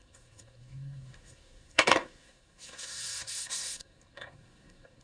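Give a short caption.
Work on a slate clock case.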